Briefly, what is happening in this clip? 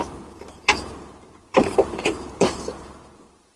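A new panel air filter being pushed into a plastic engine airbox: a run of short knocks and scrapes as its frame rubs and taps against the box, about eight in all.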